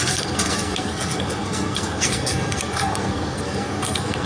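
Sparse light clicks and taps of hard plastic as the vegetable slicer's black blade inserts are picked up and handled.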